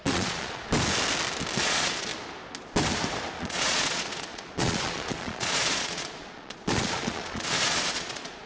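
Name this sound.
fireworks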